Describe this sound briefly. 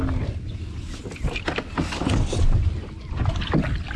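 Several knocks and clunks on a kayak, over a low steady rumble.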